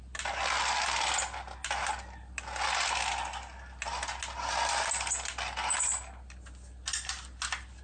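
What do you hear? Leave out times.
Hello Kitty remote-control toy car's small electric motor and plastic gears whirring in short stop-start bursts as it is driven about.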